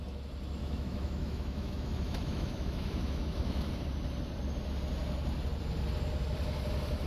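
Steady road noise inside a moving vehicle at highway speed: a strong low rumble with tyre and wind hiss over it, and a brief click about two seconds in.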